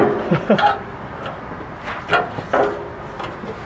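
Plastic under-engine splash shield of a Toyota 4Runner being pushed and shifted against the underbody by hand: a sharp knock at the start, then scattered light knocks and scrapes. A brief voice sound about half a second in.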